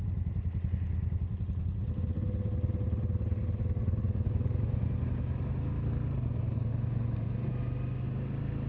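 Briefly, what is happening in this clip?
Honda Rubicon ATV's single-cylinder engine running steadily under way on a dirt trail.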